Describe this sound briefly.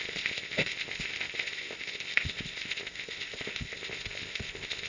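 Muffled water sound heard underwater through an action camera's housing.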